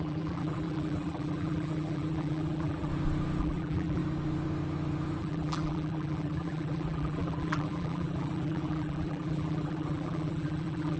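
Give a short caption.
An engine or similar machine running steadily at constant speed, an even low hum.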